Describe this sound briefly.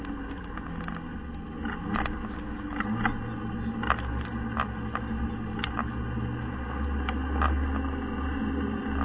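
Razor electric motorcycle running under way, its motor whine rising and falling in pitch with speed, over a low rumble and scattered sharp clicks and rattles picked up by the handlebar-mounted camera.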